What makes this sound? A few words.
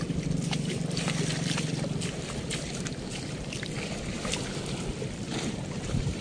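cast net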